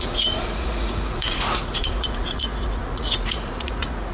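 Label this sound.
truck bumper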